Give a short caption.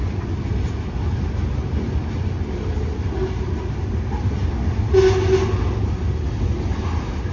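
Freight cars of a long CSX freight train rolling past: a steady low rumble of wheels on rail with clickety-clack.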